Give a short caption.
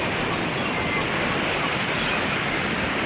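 Ocean surf on a sandy beach: a steady, even wash of breaking waves.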